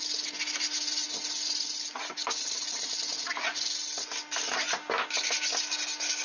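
Sandpaper rubbed by hand over the flat wooden top of a box in repeated back-and-forth strokes, a rough scratching hiss. The sanding stops shortly before the end, leaving a quieter steady hum.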